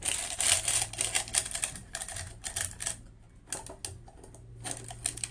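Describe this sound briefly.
Thin clear plastic bag crinkling and rustling as it is stuffed down into a tin can and pressed in with a stick, in quick irregular crackles. A low steady hum runs underneath.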